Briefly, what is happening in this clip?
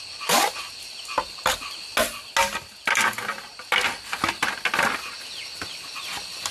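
Repeated sharp blows of a hand tool on bamboo, coming in irregular runs.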